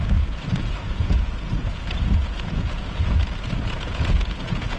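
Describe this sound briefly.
Heavy rain drumming on a car's roof and windshield, heard from inside the car, over a deep rumble that swells and fades in uneven pulses.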